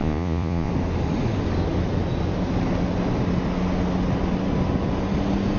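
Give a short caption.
Yamaha MT-09 SP's three-cylinder engine pulling in sixth gear from low revs.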